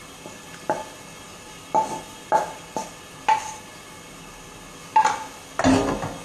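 Ravioli being served from a frying pan onto a ceramic plate: a wooden spatula knocking and clinking against the pan and plate about seven times. Several of the clinks ring briefly, and the loudest come near the end.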